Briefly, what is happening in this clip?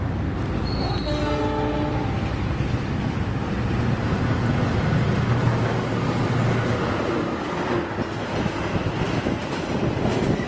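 A passenger train running past on the next track, its wheels clattering over the rails.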